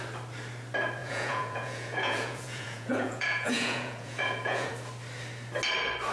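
Iron weight plates on a plate-loaded dumbbell clinking against each other at each swing, a ringing metallic clink about once a second, with the loudest clank about five and a half seconds in.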